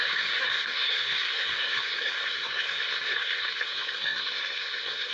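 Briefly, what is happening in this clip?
Seasoning paste (noqos) frying in hot oil in a cast aluminium pot, a dense steady sizzle.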